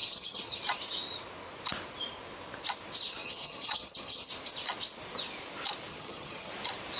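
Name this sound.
birdsong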